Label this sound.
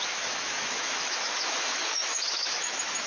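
bird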